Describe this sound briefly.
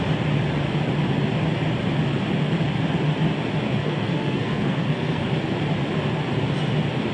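Clayton & Lambert Model 238 gasoline blowtorch burning steadily, its pressurised burner jet giving a constant, even rushing hiss.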